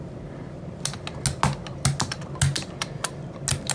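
Brayer rolling back and forth through tacky paint on a gel printing plate, making a string of sharp, irregular sticky clicks that begin about a second in.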